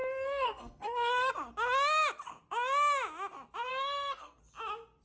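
Newborn baby crying: five long cries, each rising and then falling in pitch, followed by two shorter cries near the end.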